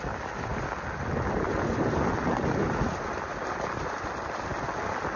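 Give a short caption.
Wind rushing over the microphone and tyres rumbling on an unpaved road while riding an electric bike at speed: a loud, steady rush with no motor tone heard.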